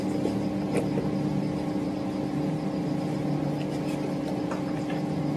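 A steady mechanical hum made of several held tones, with a few light clicks and knocks scattered through it.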